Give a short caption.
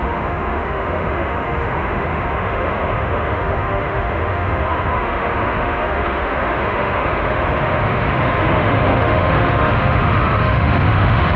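Jet airliner engines.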